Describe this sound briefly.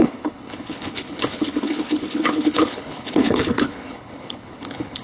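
Hand tools and metal parts being handled on a rusty old electric motor housing: scattered sharp metallic clinks and knocks, with two stretches of scraping as the corroded casting is cleaned.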